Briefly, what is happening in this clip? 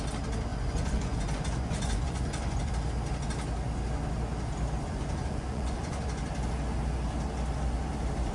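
Scania N94UD OmniDekka double-decker bus running, its diesel engine droning steadily.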